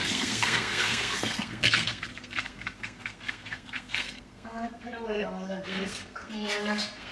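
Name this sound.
dishwashing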